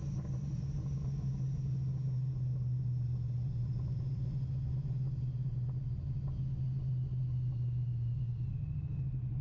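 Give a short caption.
Car engine running loud.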